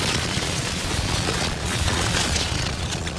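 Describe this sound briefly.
Dillenia indica (elephant apple) leaves rustling, with soft handling clicks as a hand moves the branch and holds a fruit. Under it runs a low rumble of wind on the microphone.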